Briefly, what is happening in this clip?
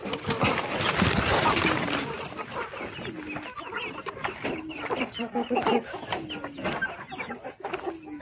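Chickens clucking in a run of short repeated calls, with bursts of rustling from leaves and a plastic bag as limes are picked.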